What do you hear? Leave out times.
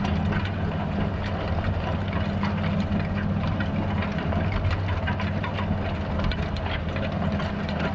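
John Deere 6930's six-cylinder diesel engine running steadily under load while pulling a Unia Mars 4 m cultivator, with constant rattling and clicking of the cultivator's tines and crumbler rollers working through the soil.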